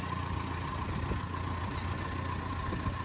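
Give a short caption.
Early 1900s brass-era touring car's engine running steadily at a slow idle.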